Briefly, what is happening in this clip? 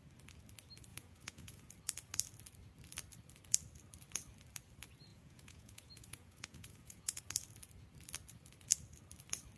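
Wood fire crackling.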